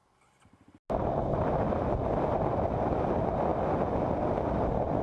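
Loud, steady wind rush on a motorcycle rider's camera microphone at road speed, with the motorcycle's road and engine noise buried in it. It starts abruptly about a second in, after a quiet opening second.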